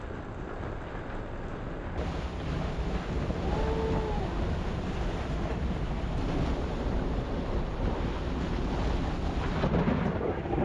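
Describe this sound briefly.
Storm wind of about 55 knots blasting across a sailboat, buffeting the microphone into a heavy low rumble, with rain and rough sea beneath it.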